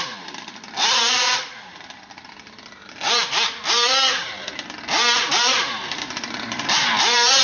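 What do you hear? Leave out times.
HPI Baja 5T RC truck's 50.8cc twin-cylinder two-stroke engine revving in many short throttle bursts as it drives, the pitch rising and falling with each blip, with a few quieter idling stretches.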